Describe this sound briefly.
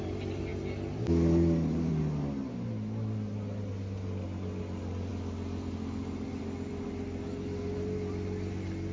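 Ferrari 812's V12 running at low speed as the car crawls past, with several short rises in revs.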